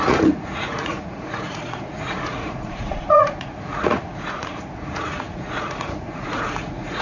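Handling noise from a plastic toy RC steering-wheel remote: a few light knocks and clicks as it is held and turned, with one short chirp about three seconds in.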